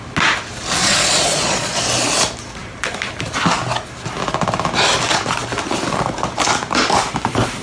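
Box cutter slitting the packing tape on a cardboard shipping box, then the cardboard flaps scraping and rustling as they are pulled open. A sharp click comes just under half a second in, and a loud sharp knock about six and a half seconds in.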